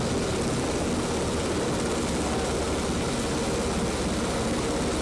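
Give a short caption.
UH-60 Black Hawk helicopter's main rotor and twin turboshaft engines, a steady heavy rotor and turbine sound with a constant hum. It slowly fades as the helicopter climbs away.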